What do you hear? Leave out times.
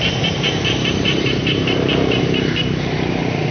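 Steady low rumble of motorbike and road traffic.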